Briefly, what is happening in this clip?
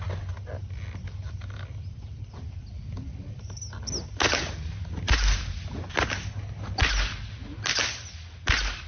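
A whip popped sharply around a horse.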